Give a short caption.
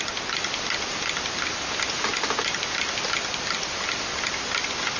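Small model Stirling hot-air engine running, its moving parts making a rapid, even ticking like a clock.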